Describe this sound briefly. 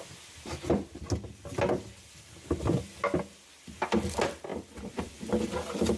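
Irregular knocks, clunks and rattles of parts and tools being handled during hand work on a jet ski engine.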